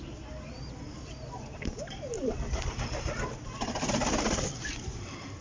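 Domestic pigeons cooing softly in their loft, with a short rustling burst about four seconds in.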